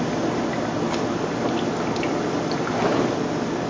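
A man gulping carbonated ginger ale from a can: faint swallowing and small wet mouth clicks.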